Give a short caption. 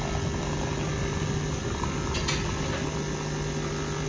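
Wonderchef Regalia 15-bar espresso machine's pump humming steadily while espresso pours into the cup.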